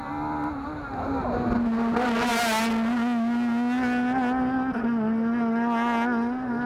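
Rally car coming past at speed, its engine held at high revs in one loud steady note. The note drops slightly in pitch about a second in as the car goes by, stays loud while it pulls away, and fades near the end.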